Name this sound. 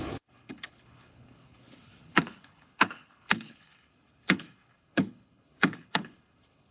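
nail gun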